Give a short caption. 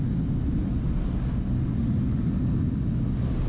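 Honda Dash 125 FI motorcycle riding steadily at road speed, heard from the rider's camera as an even low rumble of engine and wind on the microphone.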